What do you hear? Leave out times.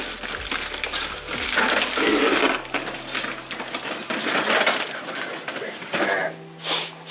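Irregular rustling, knocking and scraping from a handheld phone being moved about, over a steady low hum.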